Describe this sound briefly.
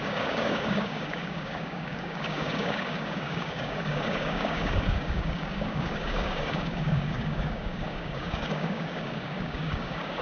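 Shallow mountain river running over a riffled, rocky bed in a steady rush, with gusts of wind rumbling on the microphone from time to time.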